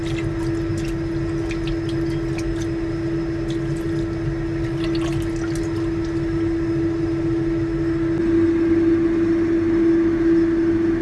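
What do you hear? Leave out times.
Tap water running into a bowl in a stainless steel sink as hands swish and rub soaked black fungus (wood ear mushrooms) in the water, with small splashes and a steady hum underneath.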